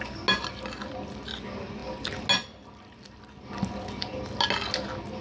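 Metal spoon clinking and scraping against a plate while eating. Two sharp clinks come about two seconds apart, then a quick cluster of clinks near the end.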